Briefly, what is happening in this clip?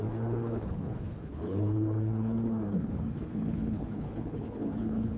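Jet ski engine running at steady high revs.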